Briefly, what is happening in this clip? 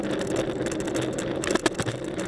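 Steady wind and tyre noise from a mountain bike rolling along, heard through an action camera riding with it, with a hum underneath.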